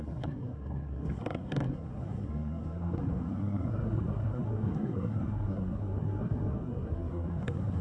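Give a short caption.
City bus engine heard from inside the cabin, idling while the bus stands.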